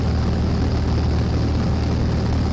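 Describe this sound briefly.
A loud, steady engine running with a constant low hum and no change in speed.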